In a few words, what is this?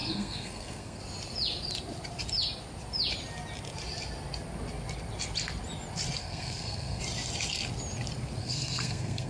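bird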